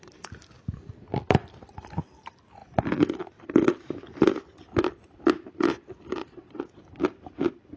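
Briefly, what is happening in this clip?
Natural chalk crunched and chewed close to the mouth: sharp, irregular crunches as it is bitten and ground between the teeth, over a steadier chewing sound.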